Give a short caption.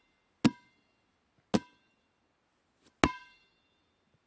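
Dodgeball bouncing, one sharp bounce at a time with a short ringing tone after each.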